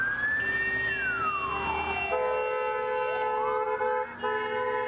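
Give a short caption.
Police car siren in a slow wail.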